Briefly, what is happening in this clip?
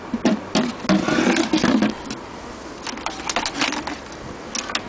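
Irregular clicks, knocks and rattles of a Singer Featherweight 221 sewing machine being packed into its carrying case, with the power cord and the case lid handled.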